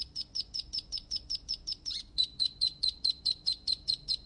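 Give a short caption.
Solar-powered solar sound module chirping through a piezo buzzer.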